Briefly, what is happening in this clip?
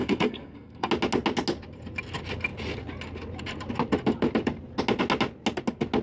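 Claw hammer driving small nails into an old wooden frame to fasten chicken wire. The strikes come as several runs of rapid, light taps, with short pauses between the runs.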